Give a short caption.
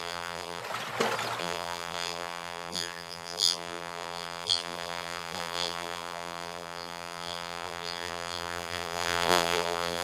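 Birds calling.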